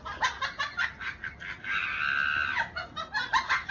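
A person laughing hard in short high-pitched bursts, with one long shriek about two seconds in.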